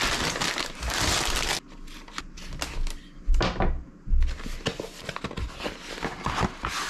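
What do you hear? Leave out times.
Plastic LEGO parts bags crinkling and rustling as the set's box is opened and its numbered bags are tipped out and handled, with knocks of cardboard and paper.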